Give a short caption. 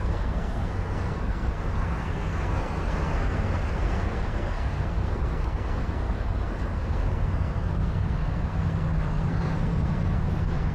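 Steady low rumble of passing road traffic with wind on the microphone.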